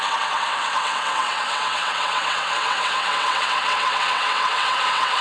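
HO scale MTH 2-8-8-4 Yellowstone model steam locomotive running steadily along the track, a continuous whirring hiss with no clear separate beats.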